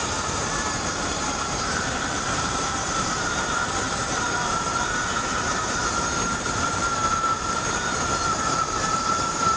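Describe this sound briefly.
Milwaukee M18 FUEL 6-1/2-inch brushless cordless circular saw, on a 5-amp-hour battery, making one long continuous cut through two stacked half-inch sheets of OSB: a steady high whine over the rasp of the blade in the wood.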